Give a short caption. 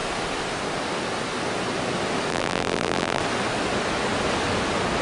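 Steady rushing of ocean surf breaking on a rocky shoreline, with no distinct individual waves.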